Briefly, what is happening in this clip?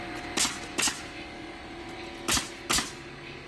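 DeWalt pneumatic coil nailer firing nails into pine fence pickets.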